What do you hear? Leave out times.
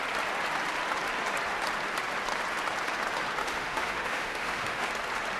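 Concert-hall audience applauding steadily, a dense even clapping that holds at one level, with a few brief voices heard over it.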